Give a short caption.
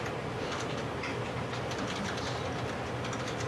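Computer keyboard keys clicking irregularly as people type, a few scattered taps at a time, over a steady low room hum.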